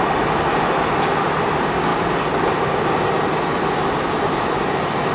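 R142A subway train rolling into an elevated station, a steady rumble of wheels on the rails and its running gear as it approaches. A faint high-pitched squeal comes in briefly past the middle.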